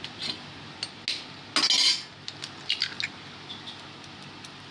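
A metal utensil clinking and scraping against a stainless-steel bowl: several sharp clicks and one longer, louder scrape about two seconds in.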